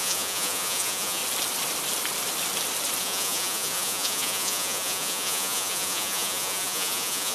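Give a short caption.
Steady rain falling on leafy foliage: an even hiss with a fine patter of drops striking leaves, with no let-up or thunder.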